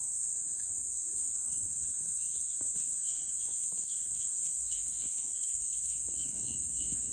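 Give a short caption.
Evening insect chorus, a steady high-pitched drone.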